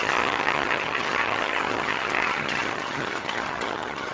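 An audience applauding at the close of a talk, a dense patter of many hands clapping that starts to die away near the end.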